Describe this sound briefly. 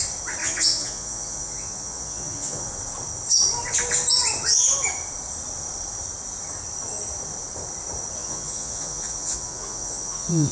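Insects droning steadily at a high pitch, with birds chirping and calling on and off.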